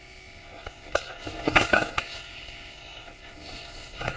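Knob of a handmade cardboard capsule-toy machine being turned, so that the clear plastic capsules inside rattle and knock against the cardboard. There is a cluster of clicks and knocks about a second in and another near the end.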